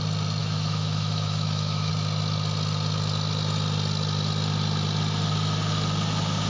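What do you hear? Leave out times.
John Deere 5050D tractor's three-cylinder diesel engine running steadily under load while pulling a rotary tiller through flooded mud.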